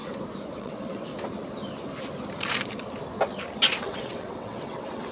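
Outdoor garden ambience: a steady background noise with a thin, steady high-pitched tone, broken by a few brief sharp, scratchy sounds around two and a half to three and a half seconds in.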